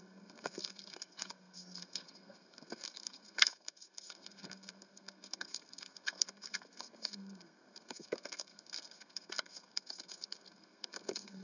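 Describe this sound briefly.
Thin clear plastic photocard sleeves crinkling and rustling as cards are pulled out and slid into fresh sleeves, with scattered small crackles and clicks.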